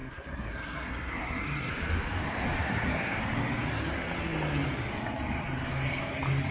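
Steady traffic noise of cars running on a city street.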